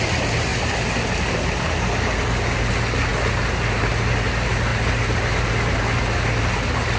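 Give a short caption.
Water pouring from several wall spouts into a koi pond, a steady splashing and rushing.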